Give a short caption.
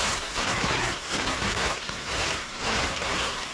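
Rain dripping in the forest.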